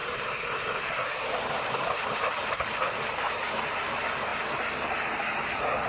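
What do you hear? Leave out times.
High-pressure washer jet hissing steadily as it blasts mud off the wheels and tyres of a tipper semi-trailer, its sound wavering as the spray moves across rims, tyres and arches.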